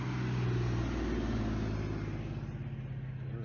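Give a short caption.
An engine running steadily close by.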